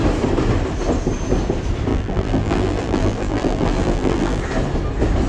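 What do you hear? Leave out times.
Train running on the rails: the steady rumble and clatter of passenger coach wheels over the track.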